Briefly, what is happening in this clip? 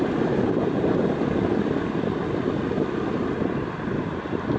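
Kubota M6040SU diesel tractors running steadily under load while their rear rotary tillers churn through flooded paddy mud and water.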